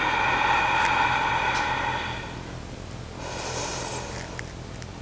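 A woman breathing slowly and deeply through a held plank: a long, louder breath lasting about two and a half seconds, then a quieter, hissier breath, then another louder breath starting near the end.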